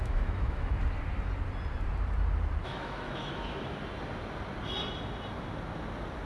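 Steady low road rumble inside a moving car. About two and a half seconds in it cuts off abruptly, leaving a quieter steady hiss of distant traffic ambience with a couple of faint high tones.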